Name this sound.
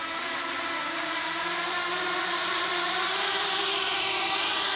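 quadcopter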